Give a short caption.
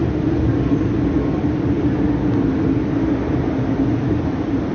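MTR M-Train electric multiple unit passing through a station at speed without stopping, heard through the platform screen doors: a steady rumble of wheels on rail with a low hum.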